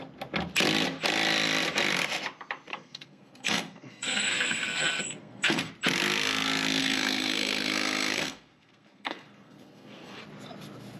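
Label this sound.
air tool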